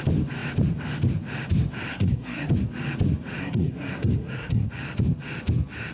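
Kapalbhati pranayama breathing: short, forceful exhalations pushed out through the nose in a steady rhythm, about two a second.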